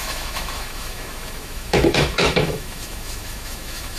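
Three or four quick, sharp knocks close together about two seconds in, over faint room tone, from make-up items being handled.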